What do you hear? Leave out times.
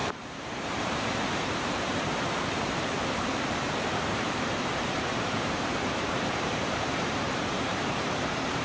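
Upper Linville Falls on the Linville River, a wide cascade over rock ledges into a pool, rushing in a steady, dense roar of falling water. There are a few brief dips in level.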